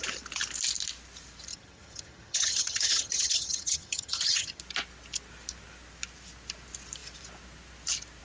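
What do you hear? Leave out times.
Crinkling and rustling of trading-card packaging handled by hand.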